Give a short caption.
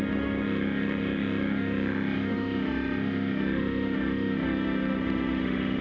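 Garden tractor engine running hard while pulling a weighted stoneboat sled down the dirt track.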